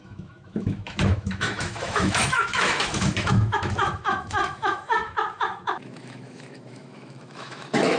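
A cat crying out in a rapid run of short, high-pitched calls, about four a second, after a couple of seconds of knocking and clatter.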